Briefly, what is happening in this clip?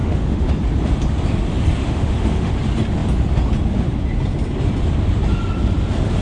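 Freight cars (tank cars and boxcars) rolling past at close range: a steady rumble of steel wheels on the rails. Brief high-pitched wheel squeals cut in.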